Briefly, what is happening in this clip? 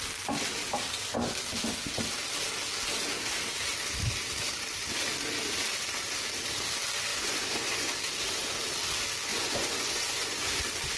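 Egg fried rice sizzling steadily in a hot frying pan as it is stirred with a wooden spoon.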